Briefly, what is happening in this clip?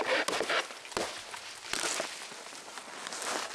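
Silky BigBoy folding hand saw cutting through a fallen conifer trunk in quick back-and-forth strokes.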